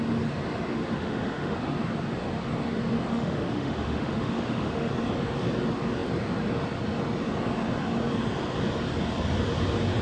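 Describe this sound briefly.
Station escalator running with a faint steady hum under the hall's noise.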